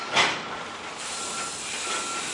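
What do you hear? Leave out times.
Container wagons rolling slowly during shunting: steady wheel and rail noise.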